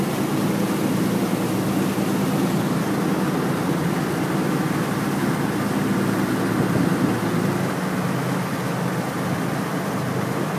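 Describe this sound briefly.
Diesel engines of a CityCat catamaran ferry running steadily under way: a constant low drone heard from the deck over a hiss of wind and water.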